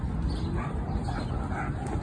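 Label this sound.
dog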